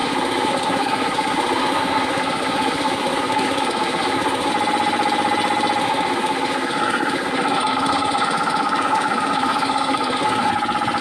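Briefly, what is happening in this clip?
Power Craft 3 hp twin-cylinder electric air compressor running steadily, pumping air into its 120-litre tank with a steady hum and whine.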